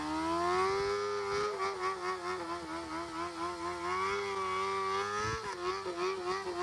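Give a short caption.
Superbike engine blipped a few times.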